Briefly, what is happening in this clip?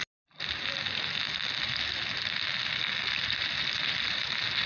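Sliced potatoes and onions sizzling and crackling in oil in a small frying pan on a portable gas stove.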